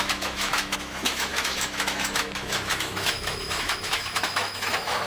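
Nerf dart blasters firing in a rapid exchange: a quick, dense clatter of sharp clicks and snaps, several a second.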